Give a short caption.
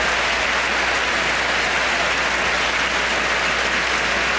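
Large tennis stadium crowd applauding steadily after a point is won.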